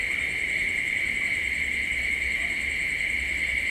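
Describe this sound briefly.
Night-time insect chorus, a steady high-pitched chirring made of several layered tones that holds unchanged throughout.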